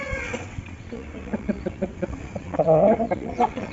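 Roosters calling: the tail of a crow trails off and falls in pitch in the first half-second, followed by scattered clucks and short calls, with a louder call about three seconds in.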